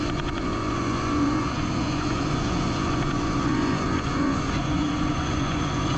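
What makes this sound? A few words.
dirt bike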